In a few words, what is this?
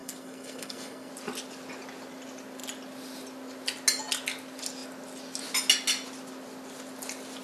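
cutlery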